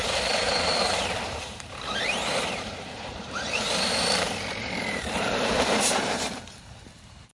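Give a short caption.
Redcat Shredder RC monster truck's brushless electric motor whining up in pitch as it accelerates hard several times, over the rush of its tyres on loose dirt.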